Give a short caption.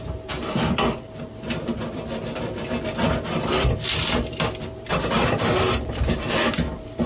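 Irregular rubbing and scraping of things being handled.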